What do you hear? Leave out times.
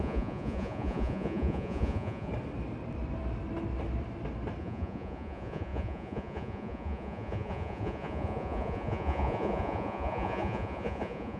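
Hankyu 1000 series electric train running along the platform, with steady wheel-on-rail noise and rapid clicking over the rail joints.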